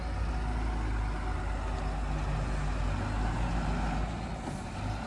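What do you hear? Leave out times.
Diesel engine of a JCB 3DX backhoe loader running steadily under working load while digging and loading mud.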